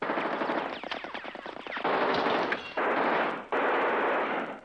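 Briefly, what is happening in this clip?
Machine-gun fire in long bursts of rapid shots, about eight bursts separated by brief gaps.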